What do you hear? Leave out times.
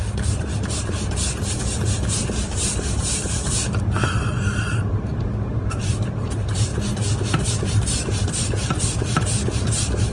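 A thin clear plastic bubble balloon being handled and pumped up with a manual hand balloon pump.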